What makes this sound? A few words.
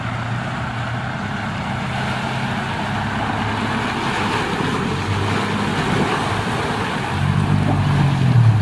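4WD engine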